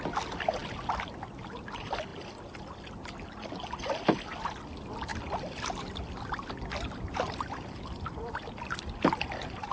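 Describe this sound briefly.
Water lapping and splashing around a kayak on choppy seawater, with irregular sharp splashes and drips from the paddling.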